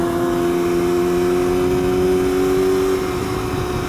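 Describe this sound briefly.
Sport motorcycle engine running at a steady cruise.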